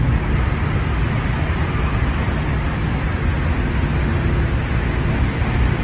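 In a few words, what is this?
rumble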